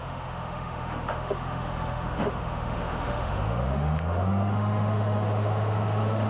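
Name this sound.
pile driver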